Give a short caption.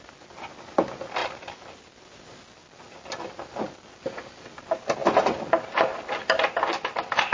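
Irregular clicks, taps and clatter of hands working on a 17.5-inch truss Dobsonian telescope, handling its wooden upper cage and metal truss fittings.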